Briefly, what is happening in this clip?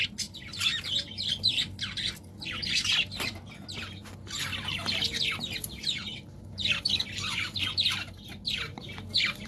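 Budgerigars chattering and warbling, a busy stream of quick chirps and clicks that comes in bursts with short pauses.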